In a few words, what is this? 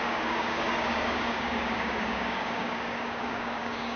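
machine hum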